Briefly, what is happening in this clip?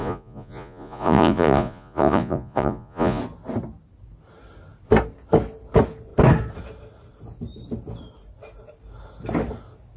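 Rusty transmission brake drum on a Land Rover Series gearbox being rocked and tugged by hand, giving irregular metallic clunks and knocks in clusters, each ringing briefly.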